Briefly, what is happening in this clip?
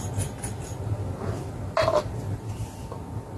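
Kitchen handling sounds.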